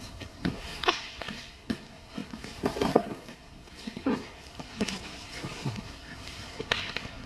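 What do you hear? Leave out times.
Two grapplers rolling on foam mats.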